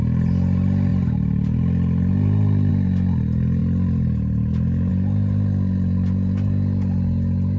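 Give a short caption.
Sport side-by-side UTV engine running loudly, mostly steady.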